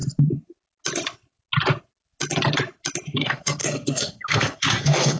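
Typing on a computer keyboard: irregular bursts of keystrokes with short pauses between them.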